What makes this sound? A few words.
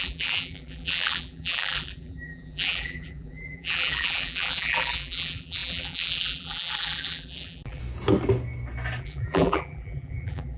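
spray can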